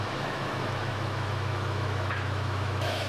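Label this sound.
crowd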